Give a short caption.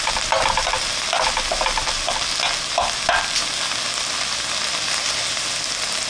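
Shrimp, onion and vegetables sizzling in a frying pan, with a spatula scraping and knocking against the pan as they are stirred.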